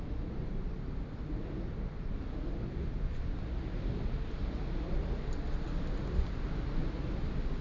Zhunan Township, Miaoli County - Wind Turbines
wind, forest, Wind Turbines, Binaural recordings, Sony PCM D100+ Soundman OKM II